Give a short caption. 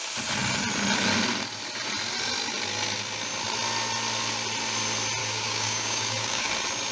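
Electric drill boring holes into the base of a cast heron sculpture, running in long stretches with a few brief stops and changes in pitch as the bit works in and out.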